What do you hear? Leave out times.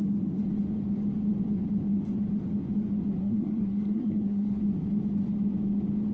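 Steady cabin noise of a Boeing 777 taxiing, heard from inside the cabin: an even engine and airflow drone with a strong constant low hum.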